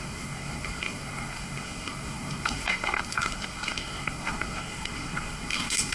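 Snow crab leg shells cracking and crunching as they are bent and snapped apart by hand, shells that aren't cracking cleanly. A few scattered cracks, a cluster about two and a half seconds in, and the loudest burst of crackles about five and a half seconds in.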